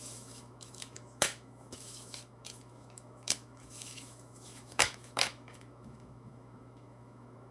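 A deck of oracle cards being gathered and shuffled by hand: a soft rustle of cards with four sharp snaps, the last two half a second apart, over a steady low hum.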